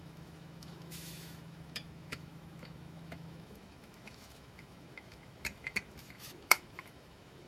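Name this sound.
handling noise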